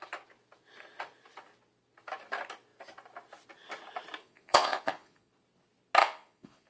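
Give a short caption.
Hard plastic clattering and knocking from a baby's pound-a-ball toy: the plastic hammer and balls rattling against the plastic bench in two runs of quick taps.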